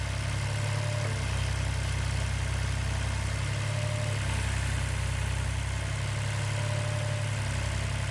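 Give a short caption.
The John Deere four-cylinder diesel engine of a Vermeer V450 trencher/backhoe running steadily.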